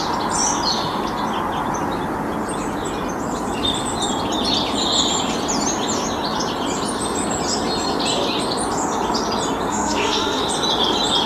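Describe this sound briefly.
Small garden birds chirping and singing, many short calls overlapping throughout, over a steady background hum.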